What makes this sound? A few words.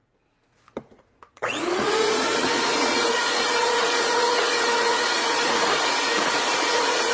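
hand mixer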